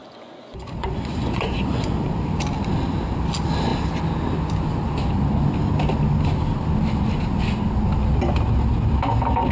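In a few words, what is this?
hand tools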